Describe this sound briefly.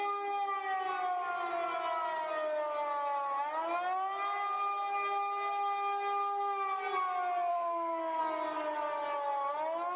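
Civil defense air-raid siren wailing.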